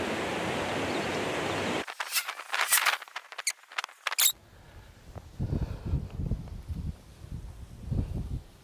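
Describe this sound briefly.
Outdoor ambience.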